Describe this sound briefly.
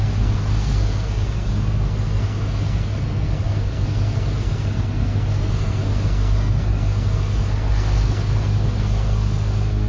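Steady low drone of a moving vehicle heard from inside its cabin: engine and tyres running on a rain-wet highway.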